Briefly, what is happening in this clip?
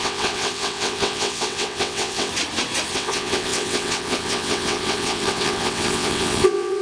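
Steam locomotive running under steam, its exhaust beats coming in a quick, even rhythm.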